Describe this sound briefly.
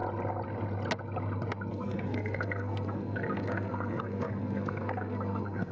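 Aquarium air bubbles streaming and gurgling, heard through a phone submerged in the tank, full of small crackles and pops over a constant low hum from the aquarium pump.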